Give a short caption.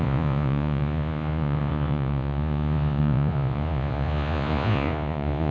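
Engine hum with wind and road noise from a vehicle being ridden along a road.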